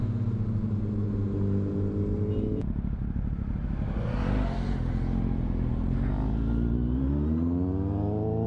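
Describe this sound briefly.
Motorcycle engine pulling away and accelerating.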